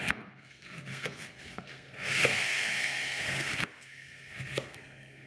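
Kitchen knife slicing a peeled raw potato into rounds on a plastic cutting board, each cut ending in a sharp tap on the board, about one a second. In the middle, a steady hiss lasts about a second and a half and is the loudest sound.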